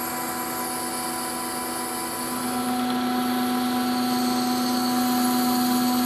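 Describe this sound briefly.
Metal lathe running with a steady hum while a boring bar cuts inside the bore of a turned workpiece.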